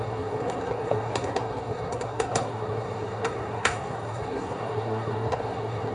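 Scattered light clicks and taps of containers and lids being handled while grated Parmesan cheese is measured out, the loudest about two and three and a half seconds in, over a steady faint hum.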